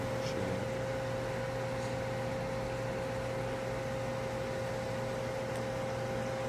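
Steady mechanical hum with one constant tone over a low drone, as from a running machine such as a fan or air-conditioning unit.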